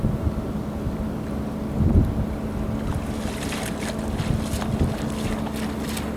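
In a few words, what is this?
wind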